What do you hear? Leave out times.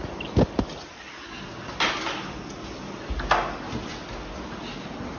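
Scattered knocks and thuds of people moving about a bare room.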